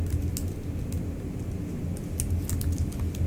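Computer keyboard being typed on: faint, irregular keystroke clicks over a low steady hum.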